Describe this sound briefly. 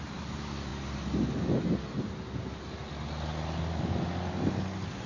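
Road traffic: cars passing on the road.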